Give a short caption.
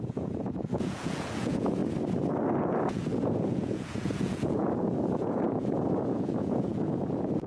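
Wind buffeting the microphone over ocean surf breaking on a sandy beach.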